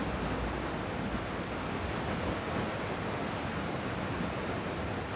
Soundscapes > Indoors
Raining-softly-on-roof-from-inside
This was recorded in my last floor appartment, and it was raining a little on the roof juste above my head. Soft ambiance for the background.
appartment, weather, inside, cozy, ambiance, rain